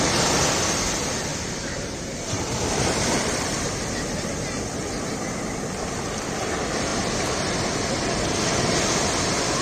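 Sea surf breaking and washing up over a sandy beach: a steady rush of waves and foam.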